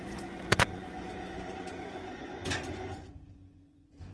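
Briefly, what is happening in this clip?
Lift car's automatic sliding doors running shut.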